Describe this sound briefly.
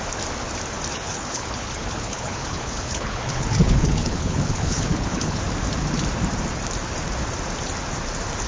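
Steady rain with water spilling from overflowing gutters and many close, crisp drips.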